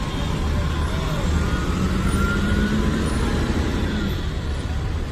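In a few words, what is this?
traffic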